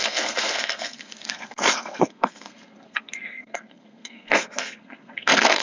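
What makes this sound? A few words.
rustling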